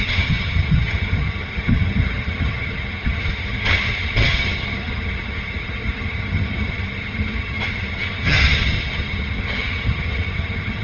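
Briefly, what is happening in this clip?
Scattered sharp knocks and clacks of sticks and a puck during inline hockey play, each echoing briefly in a large indoor rink, over a steady background noise.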